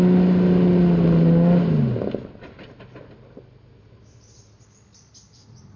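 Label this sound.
car engine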